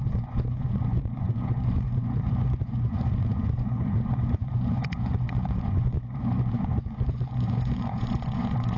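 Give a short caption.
Wind buffeting a GoPro's microphone as it travels at racing speed on a bicycle: a loud, steady, deep rumble that does not let up.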